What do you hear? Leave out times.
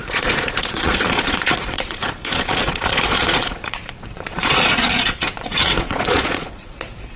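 Clear plastic kit bag crinkling and rustling as model-kit sprues are handled and pulled out of it, in two bouts.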